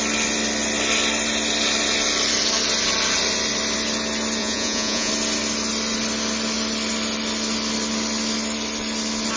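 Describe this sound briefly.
Domestic pressure washer running steadily: the pump motor hums at an even pitch under the hiss of the high-pressure water jet striking stone paving slabs.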